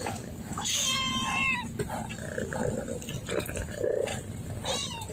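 Kitten meowing: one clear, high-pitched mew about a second in, slightly falling in pitch, and a fainter mew near the end, with soft scuffling of the kittens moving on the bedding.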